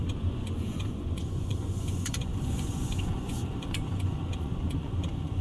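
Car cabin noise while driving: a steady low road and engine rumble, with a few light clicks scattered through it.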